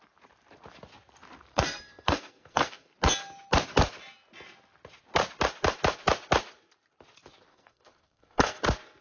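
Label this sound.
handgun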